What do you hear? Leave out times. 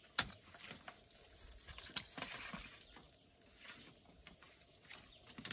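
Bamboo poles knocking and clattering against each other as they are handled and laid on the ground.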